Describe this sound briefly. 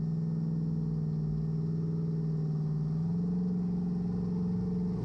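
Formula offroad car's engine held at a steady high pitch.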